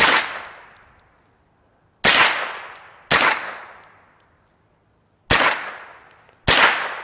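Five single shots from a .22-caliber Smith & Wesson M&P15 rifle, spaced one to two seconds apart, each sharp crack trailing off over about a second.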